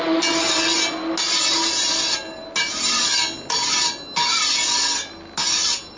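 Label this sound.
scraper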